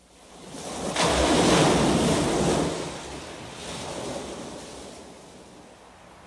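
A rushing noise swells up about a second in and dies away, with a smaller second swell around four seconds.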